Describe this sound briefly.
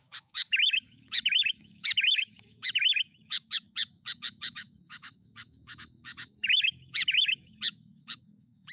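Sooty-headed bulbul (kutilang) singing.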